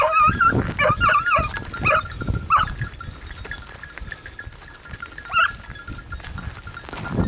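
Hunting hounds giving tongue on a hare's trail: a quick run of high, bending yelps in the first three seconds, then a single cry about five and a half seconds in.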